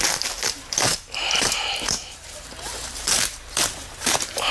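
Woven plastic sack and the plastic sheeting under it rustling and ripping as they are pulled open by hand, in a series of sharp crackles and tears.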